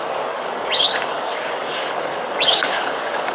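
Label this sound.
bird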